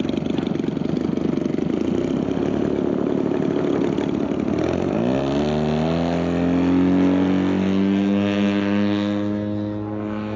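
Radio-controlled aerobatic airplane's motor and propeller running up for take-off: rough and noisy at first, then about halfway through the pitch rises and settles into a steady drone as the plane climbs away.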